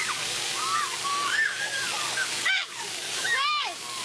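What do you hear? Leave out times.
Children's voices shouting and squealing over the steady hiss and splashing of water jets at a splash pad.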